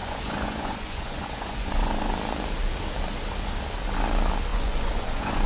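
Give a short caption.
Siberian kitten purring faintly and steadily while it grooms itself.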